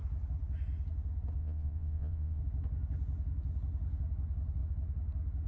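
Pickup truck engine idling: a steady low rumble, with a few faint clicks over it.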